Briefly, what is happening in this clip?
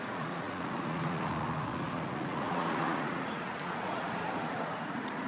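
Road traffic going past.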